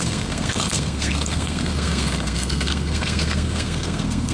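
Dry leaves and grass rustling in short, scattered crackles, with one sharper crackle about a second in.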